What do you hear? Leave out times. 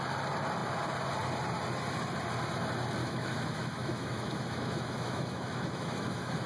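Heavy rain falling on a moving car, heard from inside the cabin as a steady hiss mixed with road noise.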